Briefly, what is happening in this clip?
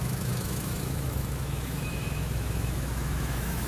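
Steady street traffic, mostly motorbikes and scooters running.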